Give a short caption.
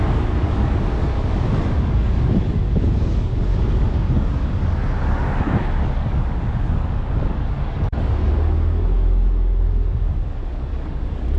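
Car driving on city streets, heard from its own body-mounted camera: a steady low engine and road rumble whose engine note rises and falls as the car pulls away and climbs, with wind on the microphone and a few swells of louder noise.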